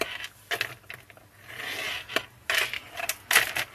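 Scoring stylus drawn down a groove of a scoring board, scraping across cardstock to crease a fold line. One longer scrape comes around the middle, with several light clicks and taps of the tool and the paper around it.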